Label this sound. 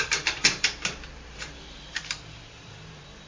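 clicks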